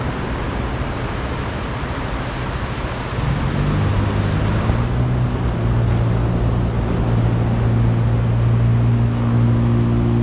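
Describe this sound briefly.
Small surf breaking and washing up a sandy beach, a steady rush of waves.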